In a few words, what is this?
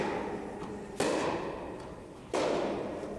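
tennis ball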